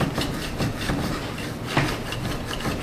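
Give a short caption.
Spline roller wheel rolling along a screen door frame's groove, pressing the spline and pet-resistant screen into the channel. It makes a continuous rubbing scrape broken by many small irregular clicks.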